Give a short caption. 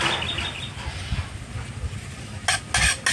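Metal fork clicking and scraping against a plate and shellfish shells.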